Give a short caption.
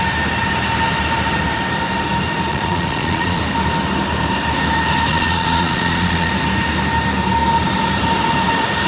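Airbus A321 jet engines whining at taxi power: a steady high whine over a rushing noise.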